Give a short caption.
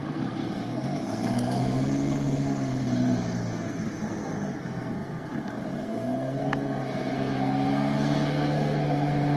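Off-road 4x4's engine revving up and down over and over.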